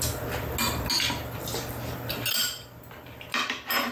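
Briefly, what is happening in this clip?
Steel chopsticks and spoons clinking against stainless and ceramic bowls while eating, in scattered irregular clicks.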